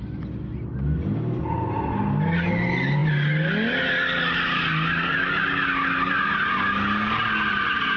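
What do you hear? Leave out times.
Nissan Skyline R34 GT-R's twin-turbo straight-six revving up and down as the car drifts.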